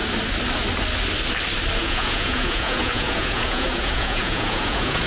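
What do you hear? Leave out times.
Steady rushing noise of wind, with a low rumble of wind on the microphone and a few light ticks.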